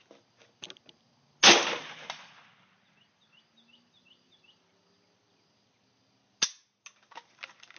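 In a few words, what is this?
rifle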